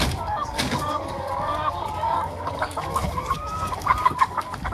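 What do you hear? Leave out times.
A crate-load of young hens clucking and calling over one another.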